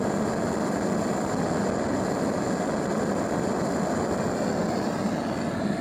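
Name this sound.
pulse combustor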